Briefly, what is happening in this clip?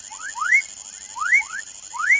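A frog calling.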